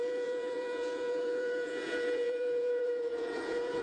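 G-scale model train passing close by: a steady high whine with overtones, which dips slightly and stops near the end, over the rumble of wheels on the track.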